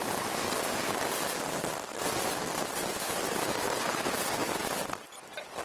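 Wind buffeting the microphone of a camera on an open go-kart moving through traffic, a loud, rough rushing noise that dips briefly about five seconds in.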